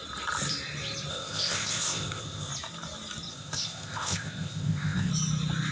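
Fluted metal pastry cutter wheel rolling through a sheet of dough on a wooden board, making a low rumble that grows louder about five seconds in. A few short chirps come through faintly.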